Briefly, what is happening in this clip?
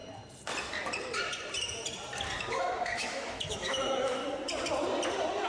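Badminton doubles rally in a hall: rackets striking the shuttlecock in quick exchanges, shoes squeaking and feet thudding on the wooden court.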